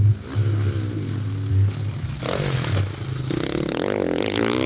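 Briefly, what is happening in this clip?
Motocross dirt bike engine revving up and down through the gears as it jumps and corners.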